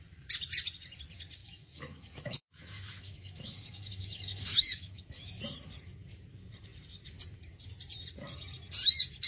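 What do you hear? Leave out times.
Male olive-backed sunbird singing.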